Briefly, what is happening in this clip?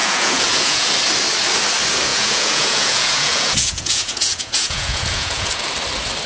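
Rubbing and scrubbing noises over a hissing background.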